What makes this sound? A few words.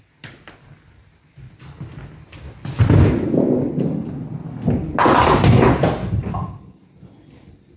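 bowling ball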